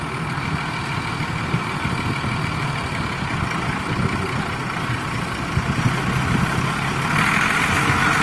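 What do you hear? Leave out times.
Massey Ferguson tractor's diesel engine running steadily under load as it pulls a reversible plough through stubble.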